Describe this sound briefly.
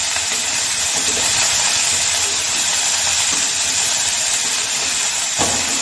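Chopped potatoes and broccoli tipped into hot oil in a kadhai, sizzling loudly at once and settling into a steady frying hiss that grows gradually quieter.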